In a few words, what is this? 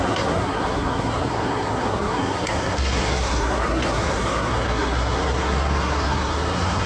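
motor hum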